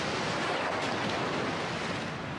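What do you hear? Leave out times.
Sea water rushing and splashing at the surface as bottlenose dolphins porpoise through the waves.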